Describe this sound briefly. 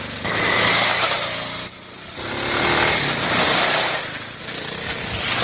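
Off-road motorcycles riding along a dirt track, their engines swelling as they come near and fading as they move off, several times over, with revving in between.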